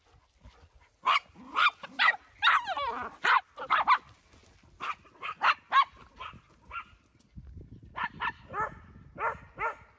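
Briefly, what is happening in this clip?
Dogs barking in play: sharp barks in rapid volleys of several at a time, with short pauses between the volleys.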